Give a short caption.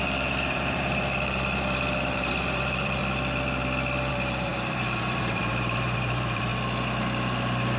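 Small tractor's engine running steadily under load as it tows a Chevrolet Suburban on a line.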